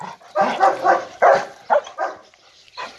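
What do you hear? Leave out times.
German Shepherd dogs barking in a string of short barks.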